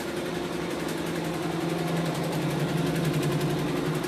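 Two-head, 12-needle computerized embroidery machine running: a steady motor hum under rapid, even ticking from the needle heads as it stitches.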